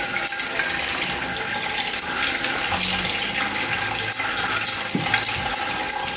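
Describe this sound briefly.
A thin stream of freshly pressed pear juice pouring off a basket fruit press's tray into a pot of juice: a steady splashing trickle.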